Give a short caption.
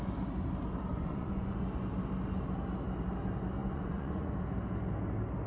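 Steady, unchanging low drone of a running engine, with a constant hum and faint voices in the background.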